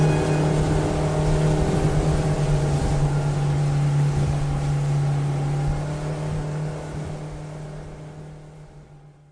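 Motorboat engine running with a steady drone. It fades out gradually over the last few seconds.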